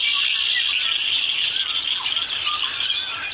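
Birds chirping and calling, many short overlapping chirps over a steady high trill.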